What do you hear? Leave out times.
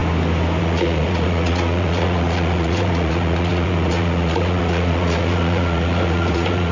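A motor running with a steady low hum.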